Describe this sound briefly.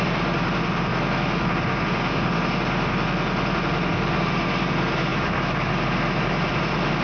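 Tractor diesel engine running steadily, powering the hydraulics of a tractor-mounted knuckle boom crane.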